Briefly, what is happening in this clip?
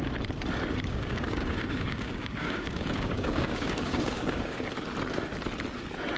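Kona Process 153 mountain bike riding fast down a dirt singletrack: a steady rush of wind on the microphone and tyre roar over dirt and leaves, with frequent knocks and rattles from the bike over bumps and roots.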